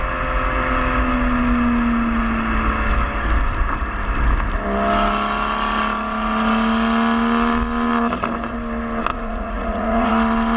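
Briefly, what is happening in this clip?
BMW M2 F87's turbocharged 3.0-litre inline-six N55 engine running through a stainless valved aftermarket exhaust with a catless downpipe while driving.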